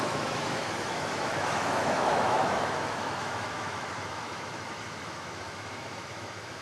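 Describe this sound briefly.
Passing road vehicles.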